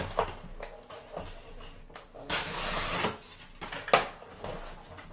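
A cardboard trading-card box being handled and opened by hand: light taps and clicks of the card stock, then a rough scraping rustle of cardboard lasting almost a second, about two and a half seconds in.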